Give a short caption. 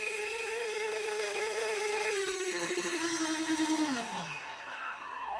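Twin 64 mm electric ducted fans of a Dynam A-10 RC jet whining at part throttle.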